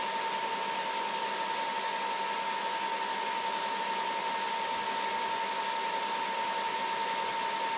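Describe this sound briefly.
UH-60 Black Hawk helicopter's turbine engines running: a steady high whine over a constant rushing hiss, with no change throughout.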